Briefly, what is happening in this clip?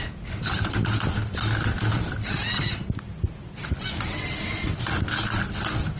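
LEGO Mindstorms EV3 MindCub3r Rubik's cube robot at work: its servo motors whir in short rising and falling bursts as the turntable twists the cube and the arm tips it, with plastic clicking and rattling.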